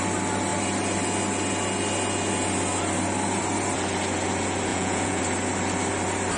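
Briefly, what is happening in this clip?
Railway track tamping machine running steadily, its engine and hydraulics giving a loud, even drone with a low hum and a steady whine.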